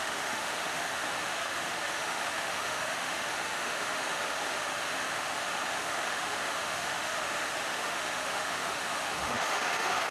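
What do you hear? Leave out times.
5-ton air conditioning condensing unit running, its condenser fan making a steady rush of air.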